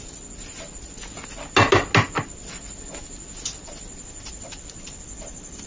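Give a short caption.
Hot glue gun being used on a folded craft-foam circle: a few faint clicks.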